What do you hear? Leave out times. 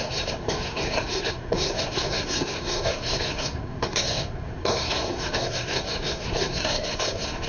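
Metal spatula scraping and stirring around a bare wok in continuous rasping strokes, working coconut sugar and oil as they cook down.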